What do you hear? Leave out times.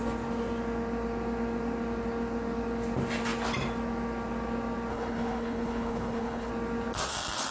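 Steady electrical hum with a few light clicks.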